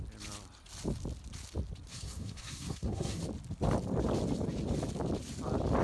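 Wind buffeting a phone microphone outdoors, growing heavier in the last couple of seconds, over the soft footfalls of someone walking on grass.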